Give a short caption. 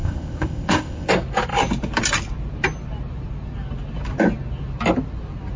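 Battery hold-down bracket being fitted over a car battery.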